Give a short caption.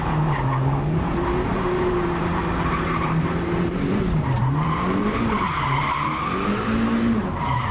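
Drift car's engine heard from inside the cabin, revving up and falling back over and over through the slides, with the tyres squealing and skidding.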